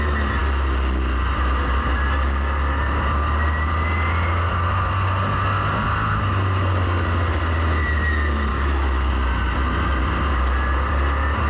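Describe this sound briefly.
Vintage modified race car's V8 engine at racing speed on an oval, loud and continuous.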